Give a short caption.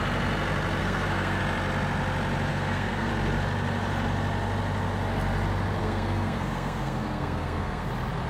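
Diesel engine of a CAT IT14G wheel loader running at a steady speed as the loader drives about.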